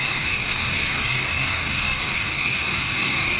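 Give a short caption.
Turbocharged 5.0 Coyote V8 of a 2011 Mustang GT idling at the starting line.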